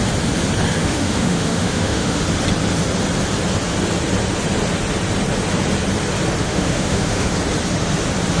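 Steady rush of a waterfall whose water still runs beneath a curtain of ice into an open plunge pool.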